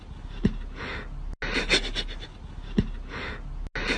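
A cat sniffing at a socked foot: short breathy sniffs with a soft low thump, the same pattern repeating about every two and a half seconds.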